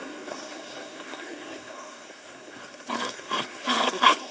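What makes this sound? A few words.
monkey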